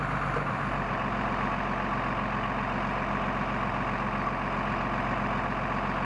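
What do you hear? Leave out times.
A fire engine's engine runs steadily at the pump under the even hiss of a hose spraying water onto a burning car.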